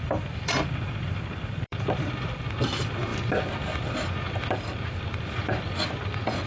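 Kitchen knife cutting small limes on a wooden chopping board: a sharp knock each time the blade hits the board, about one a second. Before that, two clinks as the limes are handled in a metal tray, the second louder.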